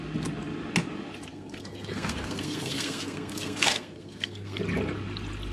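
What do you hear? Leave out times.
Compact twin-tub washing machine running: a steady low motor hum with water sloshing and wet clothes being moved about in the tub.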